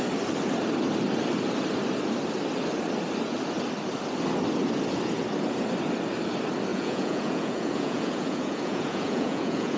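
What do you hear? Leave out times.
Surf breaking and washing up a sandy beach.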